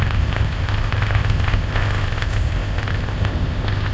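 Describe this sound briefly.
Driving through heavy rain on a waterlogged road: a steady low rumble of wind and road noise under a dense crackling hiss of rain and tyre spray.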